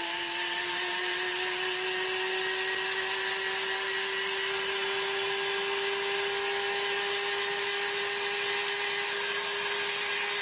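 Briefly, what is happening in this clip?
Small high-speed rotary tool on a flexible shaft running steadily with a high whine.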